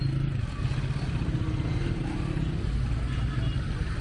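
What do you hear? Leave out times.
Dense road traffic up close, mostly small motorcycle and auto-rickshaw engines running, a loud, steady low rumble.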